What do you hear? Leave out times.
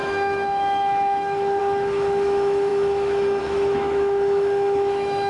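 CNC router running while it automatically unloads cut MDF panels from its table: a steady machine whine with a stack of overtones.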